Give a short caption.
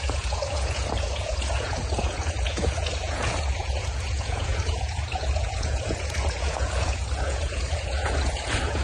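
Water trickling and splashing steadily, over a low rumble.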